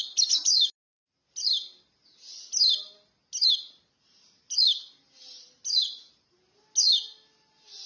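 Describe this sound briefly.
Young white-eye (pleci) giving high, short begging chirps to call its parents, a lure call used for trapping.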